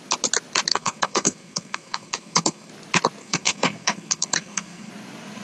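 Computer keyboard being typed on: a quick, irregular run of keystrokes as a line of text is entered, stopping about a second before the end.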